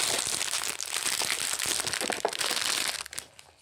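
Parcel packaging being handled and unwrapped by hand: a dense crackly rustle with many small clicks that stops abruptly shortly before the end.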